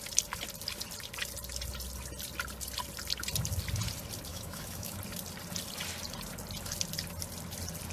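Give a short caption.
Water from a street drinking fountain splashing and dripping as a Great Dane laps at the stream, a steady patter of small drips and splashes.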